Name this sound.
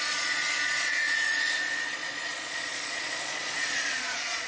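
table saw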